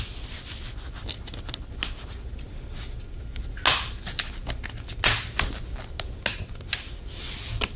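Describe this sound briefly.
Tight snap-on plastic back cover of an Elephone P8 smartphone being pried off by hand: several sharp plastic clicks, with fingernail scratching along the edge between them.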